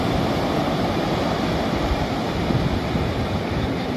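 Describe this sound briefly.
Sea surf washing steadily onto a sandy beach, with wind on the microphone.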